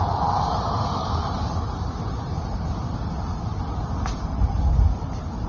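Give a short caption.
Steady high-pitched drone of insects such as crickets over a low outdoor rumble.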